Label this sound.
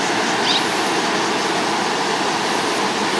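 ambient noise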